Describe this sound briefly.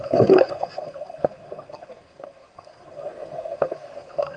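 Water sloshing and gurgling around a spearfisher swimming and diving.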